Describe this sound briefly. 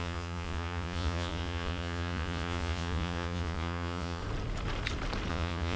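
Heavy wind buffeting on a GoPro's microphone while moving along a trail, a loud, steady low rumble.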